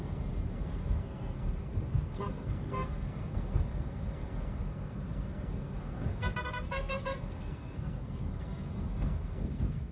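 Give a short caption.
Steady road and engine rumble inside a moving car's cabin.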